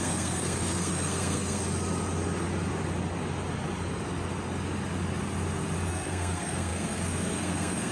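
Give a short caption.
Cummins KTA19-G4 turbocharged inline-six diesel engine of a 500 kW generator set running steadily at constant speed, a continuous low drone.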